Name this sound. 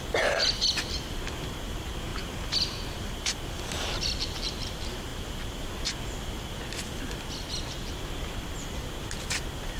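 insects and birds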